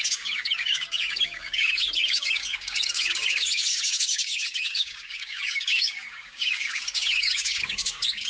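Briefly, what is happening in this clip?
A flock of budgerigars chattering and chirping together, many birds calling over one another without pause in a dense stream of short, rapid calls.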